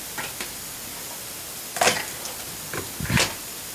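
A few scattered clicks and knocks over a faint steady hiss: two small clicks about half a second in, and two louder knocks about two seconds in and just after three seconds.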